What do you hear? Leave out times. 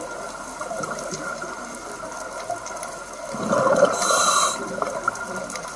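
A scuba diver breathing through a regulator underwater.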